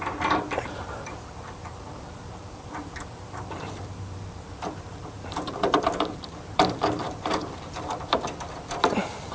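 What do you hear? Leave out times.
Light metal clicks and taps as lock nuts and flat washers are handled and threaded onto the grille's studs.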